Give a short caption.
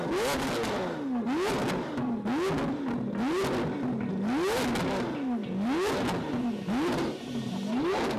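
Straight-piped Lamborghini Aventador's V12 idling steadily.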